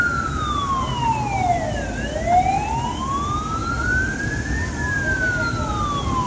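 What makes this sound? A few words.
siren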